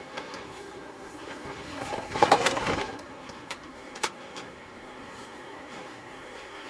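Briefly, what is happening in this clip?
In-cab sound of a MAN TGE van's 2.0 four-cylinder diesel on the move: steady engine and road noise.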